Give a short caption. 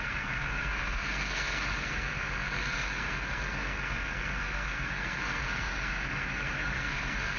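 Fishing boat's engine running steadily underway, a low even drone, with the wash of water from its wake along the hull.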